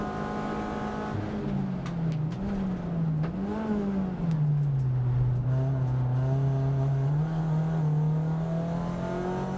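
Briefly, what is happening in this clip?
In-car sound of a VW Lupo race car's engine under hard driving.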